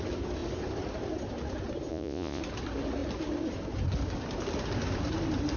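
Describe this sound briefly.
A loft full of racing pigeons cooing together in a continuous, overlapping chorus.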